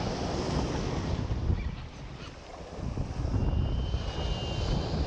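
Wind buffeting the microphone over surf breaking on rocks, a loud steady rumble and wash that dips briefly in the middle. A faint thin high whistle sounds for about a second near the end.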